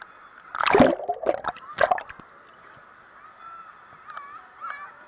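Wave-pool water splashing and sloshing around a camera held at the surface, with two loud splashes about one and two seconds in. Faint voices of swimmers can be heard behind.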